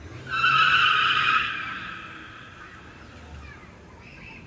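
Car tyres squealing as a car skids on asphalt: a loud, high squeal about half a second in that lasts about a second and then fades away, with the car's engine rumbling beneath it.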